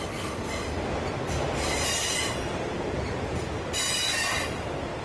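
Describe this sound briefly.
Freight train of autorack cars rolling past with a steady rumble of steel wheels on rail.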